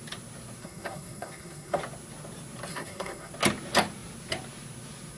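Scattered light clicks and taps as a network interface card and its metal bracket are worked into a motherboard expansion slot in an open computer case, with two sharper clicks a little past halfway.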